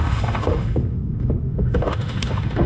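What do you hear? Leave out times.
Water sloshing and splashing around a kayak, with repeated knocks and clatter against the hull and gear.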